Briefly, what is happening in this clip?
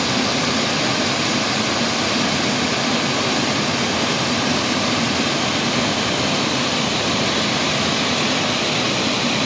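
Waterfall rushing steadily as white water pours through a rock cleft and over ledges into a pool, an even, unbroken roar of water.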